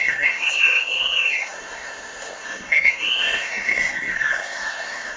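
Pet myna whistling two phrases, each rising and then stepping down in pitch, with a short gap between them.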